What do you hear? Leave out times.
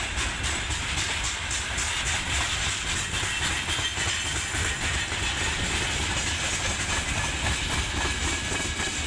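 Freight train wagons rolling past, their wheels clattering over the rail joints with a steady rumble.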